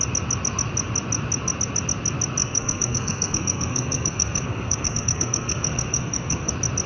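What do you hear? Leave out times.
Black cricket calling at 20 °C.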